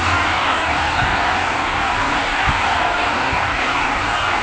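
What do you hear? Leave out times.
Steady low rumble and hiss of background noise.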